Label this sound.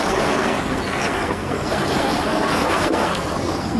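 sea waves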